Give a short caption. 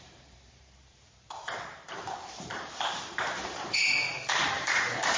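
Table tennis ball, bats and table: two separate knocks of the ball, a short pause.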